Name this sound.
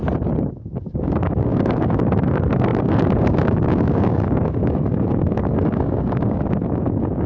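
wind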